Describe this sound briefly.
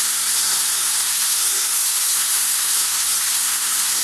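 Gaabor 2-in-1 corded stick vacuum cleaner running steadily, a loud even rushing hiss of its motor and airflow as it sucks up dirt from a tiled floor.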